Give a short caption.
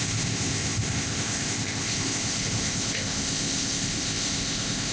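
Onions, garlic and tomato wedges sizzling in hot oil in a stainless steel pot while a wooden spoon stirs them, with occasional light clicks of the spoon against the pot.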